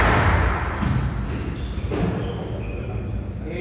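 Squash ball struck hard and cracking off the court wall just after the start, the bang echoing around the court, followed by two weaker ball knocks about a second apart; spectators' voices after.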